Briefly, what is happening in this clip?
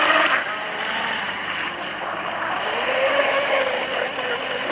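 Homemade brushless-motor RC catamaran running at speed: a steady electric motor whine over the hiss of water.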